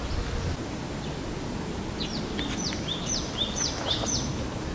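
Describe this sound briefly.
Small birds chirping outdoors: scattered short high calls.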